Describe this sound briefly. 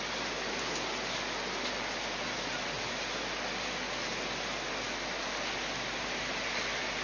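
Heavy rain pouring down in a steady even hiss, with a few faint ticks of single drops.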